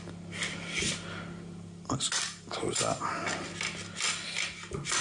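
Parts of an airsoft AK knocking and scraping as the receiver body is worked forward and in to slide into place: a series of small sharp clicks and knocks, most from about one and a half seconds in.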